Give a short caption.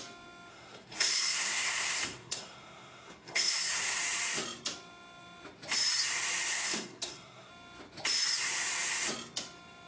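Gerber MultiBender steel-rule processing machine cycling repeatedly as it works a slot into steel rule.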